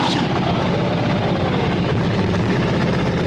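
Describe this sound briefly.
Drag-racing car engine running hard under a smoky burnout.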